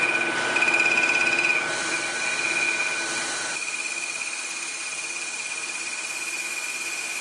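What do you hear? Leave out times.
Milling machine spindle running with an end mill cutting into a 1911 pistol slide to lower and flare the ejection port: a steady machining whine over a hiss, with a compressed-air nozzle blowing the chips away.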